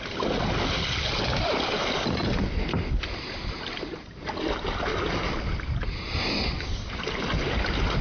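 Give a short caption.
Wind buffeting the microphone over water noise from a small skiff under way, rising and falling in gusts.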